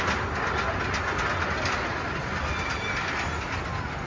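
Steady rumbling, rushing noise of amusement-park rides running, with no single event standing out.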